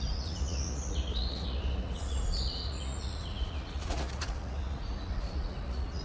Gabriel Faurélaan, Vorst, Belgium - Green parakeets, blackcaps, springtime birds in Parc Duden
Région de Bruxelles-Capitale - Brussels Hoofdstedelijk Gewest, België / Belgique / Belgien